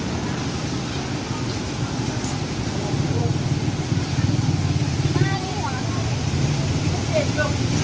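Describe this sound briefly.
Heavy city road traffic.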